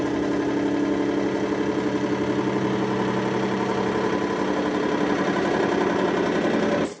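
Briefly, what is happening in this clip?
A 100-ton hydraulic press running steadily as its ram crushes a compacted block of aluminium foil: a mechanical buzz that grows a little louder.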